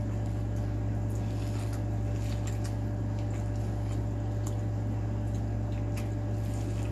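A person biting and chewing boiled corn on the cob close to the microphone: scattered faint clicks and mouth sounds over a steady electrical hum, which is the loudest thing heard.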